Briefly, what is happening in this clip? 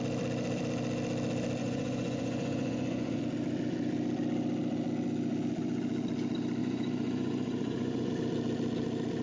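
John Deere V4 pony engine, the small starting engine of a John Deere diesel tractor, running steadily at an even speed.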